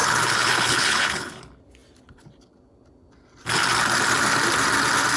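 Boston Model 18 electric pencil sharpener's motor running and its cutter grinding down a pencil, in two runs: the first dies away about one and a half seconds in, and the second starts abruptly about three and a half seconds in. The sharpener is engaging and cutting normally again, its 3D-printed replacement gear now driving the cutter.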